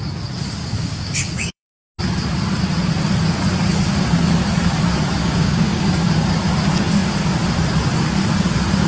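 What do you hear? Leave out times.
Steady outdoor ambience: a low rumble under a steady high insect drone.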